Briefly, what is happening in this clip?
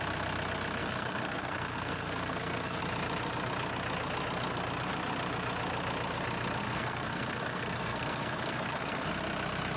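Kubota tractor's diesel engine running steadily.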